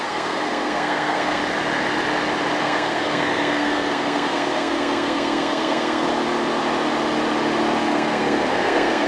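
Diesel engines of Mitsubishi Canter dump trucks pulling under load up a long incline, a steady engine drone that eases slightly near the end, mixed with the noise of passing motorcycles and road traffic.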